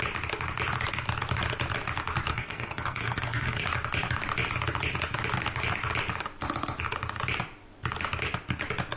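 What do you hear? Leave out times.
Fast, continuous typing on a custom RK68 keyboard with lubed Gateron Milky Yellow linear switches on a stainless steel plate. The keystrokes run densely, with a few brief pauses.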